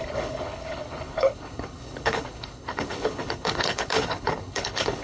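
Water poured from a plastic jug into an empty stainless steel gooseneck kettle, a faint steady trickle that stops about a second in. Then a quick run of sharp clicks and knocks from objects being handled, loudest about three and a half seconds in.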